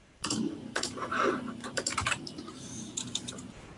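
Typing on a computer keyboard: faint, irregular key clicks as a chat message is typed out.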